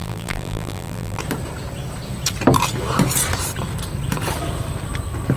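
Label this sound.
rooster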